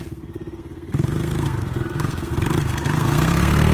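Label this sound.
dirt bike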